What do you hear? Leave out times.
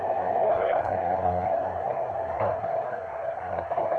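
Steady drone and low hum of a man-rated human centrifuge spinning at 4 G, heard from inside its gondola, with a few faint clicks.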